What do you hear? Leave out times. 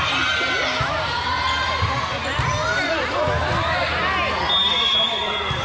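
Busy indoor volleyball-hall din: many players' and spectators' voices calling and shouting over one another, with volleyballs being hit and bouncing on the courts.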